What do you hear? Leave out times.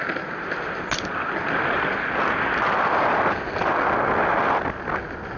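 Electric skateboard rolling along a paved trail on its 90 mm urethane wheels: a steady rush of wheel and road noise mixed with wind on the microphone, rising and falling in level.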